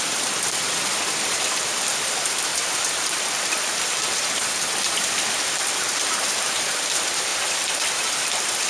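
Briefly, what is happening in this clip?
Steady rain falling, an even hiss with scattered individual drops ticking through it.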